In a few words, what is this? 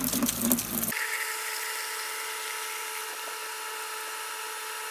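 pouring liquid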